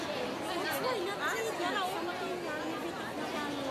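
Crowd chatter: several people talking at once, with no single voice clear.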